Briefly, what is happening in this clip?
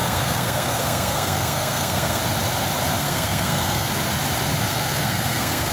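Shallow creek rapids rushing over rocks: a steady, even rush of water.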